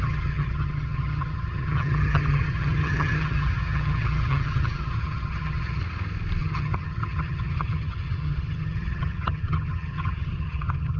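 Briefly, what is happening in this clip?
Snowmobile engine running steadily as the sled rides through snow, with wind buffeting the microphone.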